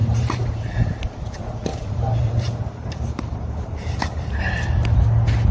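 Tennis rally on a hard court: sharp pops of a racket striking the ball, the loudest about half a second in and again about three and a half seconds in, with softer ball bounces between them, over a steady low rumble.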